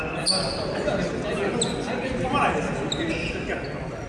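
A basketball bouncing on a wooden gym floor, echoing in the large hall, with a sharp knock about half a second in and a few lighter ones later, among players' voices.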